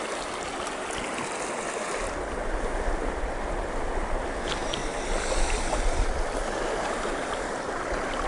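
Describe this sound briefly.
A clear, shallow river flowing over a rocky bed, a steady rush of water.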